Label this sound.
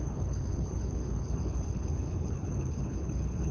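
cricket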